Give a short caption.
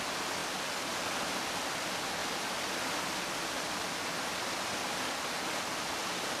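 Small waterfall pouring into a stream beneath snow and ice: a steady, even rush of churning water with no change in level.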